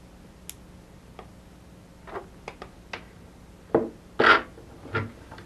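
Hands handling a handheld radio and its packaging: scattered light clicks and taps with a few short rubs, the loudest a brief rustle about four and a half seconds in.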